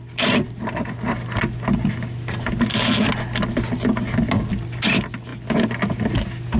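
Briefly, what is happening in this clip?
Socket ratchet and wrench clicking and knocking against metal while working a hard-to-reach bolt.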